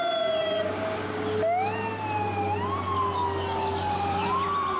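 Fire engine siren wailing in slow sweeps, its pitch climbing and then sliding down again several times, over a steady low drone.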